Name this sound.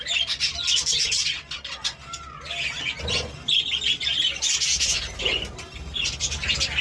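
budgie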